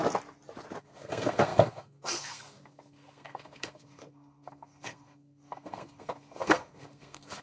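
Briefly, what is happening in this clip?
A malamute rummaging in and shoving a cardboard box.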